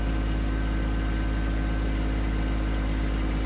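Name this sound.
tractor engine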